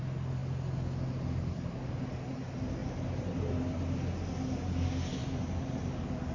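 BMW E46 M3's 3.2-litre straight-six (S54) idling steadily through its exhaust, with a short hiss about four and a half seconds in.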